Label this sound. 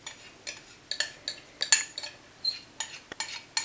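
sizzling batter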